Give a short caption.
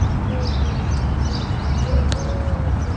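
Small birds chirping, short high calls scattered throughout.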